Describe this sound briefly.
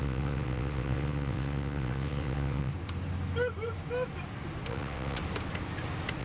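Cabin sound of a 2002 MCI D4000 diesel coach on the move.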